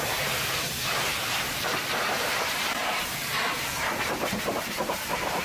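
Hot-water pressure washer jet spraying onto a truck wheel and trailer frame: a steady hissing spray, with splashing that grows more uneven in the second half as the jet moves over the metal.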